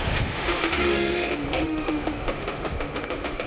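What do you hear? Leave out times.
Traffic passing on a rain-soaked street: car and motorcycle engines and tyres hissing through water, over steady rain.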